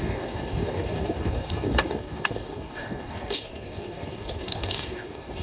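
Tractor engine idling with a steady low rumble while a steel pulling chain is handled and clinks a few times.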